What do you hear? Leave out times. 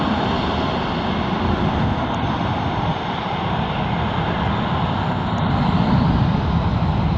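Airliner jet engines running on the airfield.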